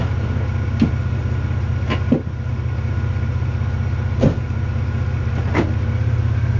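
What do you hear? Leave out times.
Chevrolet S-10 Blazer idling steadily, with several sharp knocks and cracks of ice breaking loose.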